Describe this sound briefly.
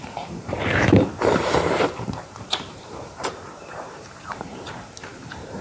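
Eating sounds of people eating chicken curry and rice by hand: soft chewing and mouth noises with scattered sharp clicks.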